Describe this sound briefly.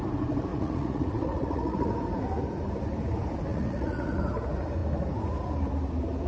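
Low, steady rumbling drone with faint wavering tones drifting above it: an ambient 'sound of space' soundtrack made from electromagnetic signals turned into audible sound.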